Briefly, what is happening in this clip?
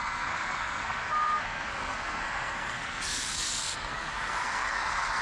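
Radiodetection RD8200 cable and pipe locator receiver beeping in guidance mode: a single high tone sounding in long steady beeps and quick runs of short pulses, changing as the receiver is swept over the pipe's signal.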